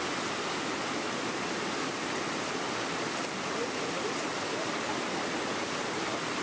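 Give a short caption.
Whitewater rapids rushing steadily.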